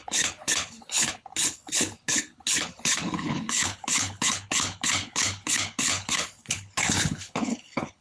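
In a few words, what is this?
wood scraper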